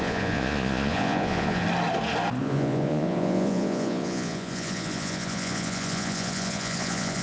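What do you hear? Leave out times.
Racing car engines running, blipped up and down a few times so the engine pitch rises and falls, over a steady background of engine noise.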